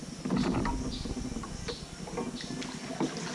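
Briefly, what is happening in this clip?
Kayak paddle strokes: irregular splashes of the blades dipping into the water, with a few light knocks.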